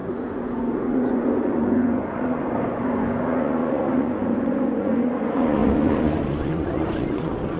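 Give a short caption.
North American Harvard trainers' Pratt & Whitney R-1340 Wasp radial engines and propellers droning overhead in formation.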